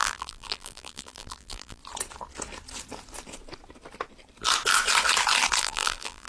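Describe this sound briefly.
Close-up chewing and biting of breaded boneless chicken wings, in two spells of rapid crunching.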